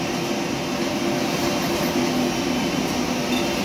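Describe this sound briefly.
Steady mechanical drone of a commercial kitchen's extraction hood and gas wok station, with occasional sharp metal clinks of a ladle on the wok.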